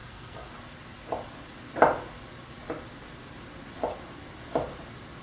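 Knife dicing bell pepper on a wooden cutting board: about six separate knocks of the blade hitting the board at uneven spacing, the loudest near the middle. Underneath is a steady faint sizzle of sausage frying in a skillet.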